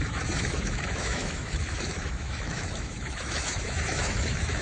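Steady rushing noise of floodwater running through a flooded street.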